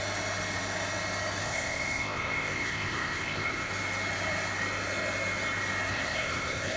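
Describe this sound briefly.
Handheld craft heat gun blowing hot air steadily, a rush of air with a thin high whine over it, drying freshly spray-dyed deli paper.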